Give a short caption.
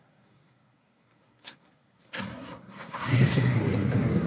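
A 1970 C10 pickup's engine being started: a sharp click.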